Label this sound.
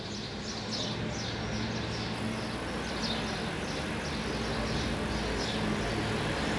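bird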